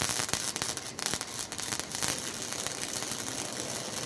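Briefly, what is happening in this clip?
Wire-feed welder's arc crackling steadily as a bead is run along a steel joint.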